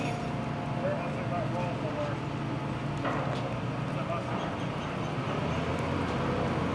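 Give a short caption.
Heavy equipment's diesel engine running steadily.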